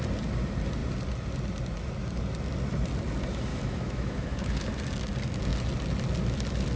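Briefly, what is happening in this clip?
Car cabin noise while driving on a wet road in rain.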